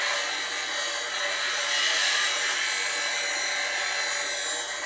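Steel bowl gouge being ground against a spinning bench grinder wheel, a steady hissing grind with sparks flying, briefly louder about a second in. The edge is being straightened into a square-ended 'bottom feeder' grind. The grinding stops just before the end.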